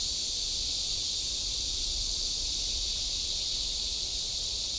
永光里興安宮, Zhongli Dist. - Cicada cry
Next to the temple, Cicada cry, traffic sound, The sound of the distant highway